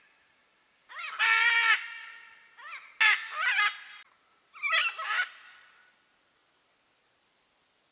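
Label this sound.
macaw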